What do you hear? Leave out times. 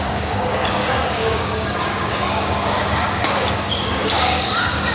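Indoor badminton hall ambience: sharp racket-on-shuttlecock hits and brief high shoe squeaks on the court floor, over a steady low hum, with voices in the background.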